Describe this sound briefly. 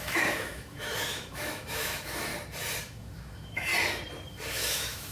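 A weightlifter's hard breathing through heavy barbell back squats.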